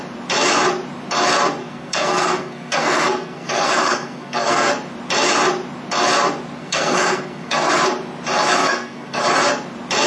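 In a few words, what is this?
file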